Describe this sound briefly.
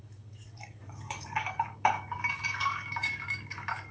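Apple and carrot juice poured from a mixing bowl into a glass over ice cubes.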